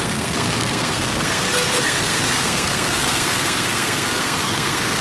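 Honda Win motorcycle's small single-cylinder four-stroke engine running while riding, mixed with the engines of surrounding scooters and motorbikes in traffic. The whole is a loud, steady rush with no single event standing out.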